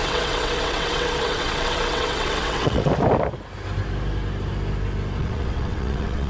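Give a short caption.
Rotax 912 ULS four-cylinder boxer engine, fitted with EDGE Performance fuel injection and a 1484cc big-bore kit, running steadily on a ground run.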